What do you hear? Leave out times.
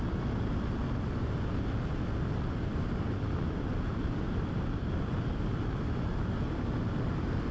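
Kawasaki Versys 1000 SE's inline-four engine on the move under a heavy rush of wind noise.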